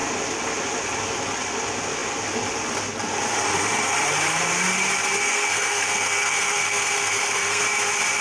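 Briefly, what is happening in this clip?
Electric countertop blender running, blending a smoothie of fruit, milk and yogurt in its plastic jug.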